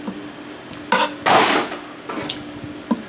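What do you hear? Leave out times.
Metal spoon and fork clicking and scraping on a wooden plate while cutting a vegetable pancake.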